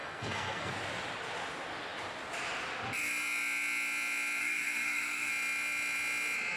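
Hockey rink horn sounding one steady, harsh blast of about three and a half seconds, starting about two and a half seconds in, after a stretch of steady noise.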